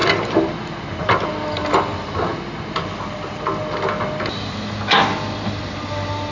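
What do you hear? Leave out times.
A hydraulic excavator's diesel engine running steadily.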